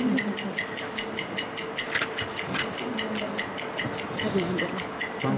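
Quiz-show countdown timer ticking steadily, about six or seven ticks a second, marking the minute allowed for the answer, with faint voices of contestants conferring underneath.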